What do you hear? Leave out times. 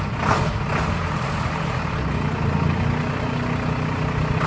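Cummins 5.9 inline-six diesel in a school bus idling steadily, moments after a cold start. A few brief sharp hissing bursts stand out over the idle.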